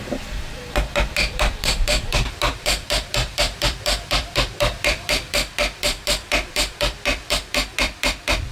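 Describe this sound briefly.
Wooden mallet tapping a mitred wooden corner joint home.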